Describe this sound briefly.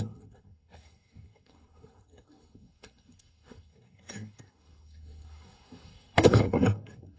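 Steel transmission gear and shaft clinking and clattering against the mating gear and the aluminium case as it is worked down into the housing.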